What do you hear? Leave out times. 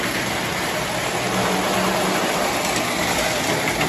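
Prewar tinplate electric toy trains running on three-rail track.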